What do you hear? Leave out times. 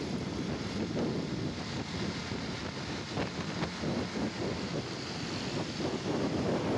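Wind rushing over the microphone mixed with the motorcycle's engine and tyre noise at road speed.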